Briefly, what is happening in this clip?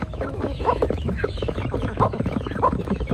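A flock of chickens clucking while feeding, with a constant patter of quick taps as they peck feed from a plastic dish.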